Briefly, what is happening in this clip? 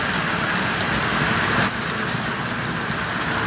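BNSF freight train passing.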